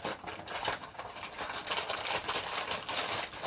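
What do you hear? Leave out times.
Cardboard subscription box being opened by hand, its lid and packing rustling irregularly.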